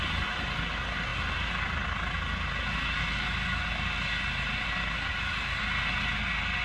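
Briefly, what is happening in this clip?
Eurocopter EC135 air ambulance helicopter running steadily on the ground ahead of lift-off: a constant turbine whine over a low rotor rumble.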